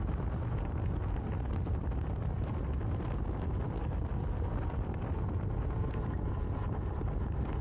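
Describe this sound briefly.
Wind rushing over the microphone of an electric scooter ridden at speed, a steady, unbroken noise heavy in the low end. A faint whine from the scooter's electric motor runs underneath.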